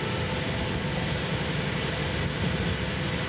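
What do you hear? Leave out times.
Strong wind buffeting the microphone over the steady drone of a boat under way, with a faint constant engine tone beneath.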